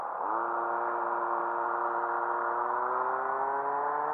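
Radio-controlled car fitted with long gearing, heard from its onboard camera: a whine from its drivetrain that starts about half a second in, sweeps up and then keeps climbing slowly in pitch as the car pulls away and gathers speed, over a steady rushing noise.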